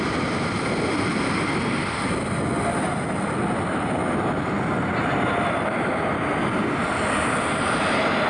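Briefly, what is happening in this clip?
Boeing 747-8F freighter's four turbofan jet engines on landing approach.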